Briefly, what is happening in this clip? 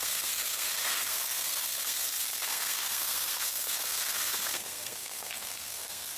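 Pig intestines sizzling and crackling on a large hot iron griddle as they fry.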